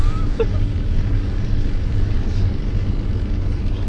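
Steady low rumble of a bus engine and road noise, heard from inside the passenger cabin.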